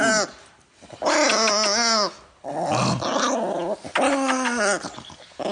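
Chihuahua growling in about five bouts of roughly a second each, its pitch wavering up and down, while being nuzzled.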